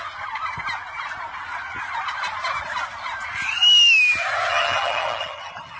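A large flock of turkeys gobbling and chattering all together in a dense, continuous din. About four seconds in, a loud high whistle-like call rises and falls over it.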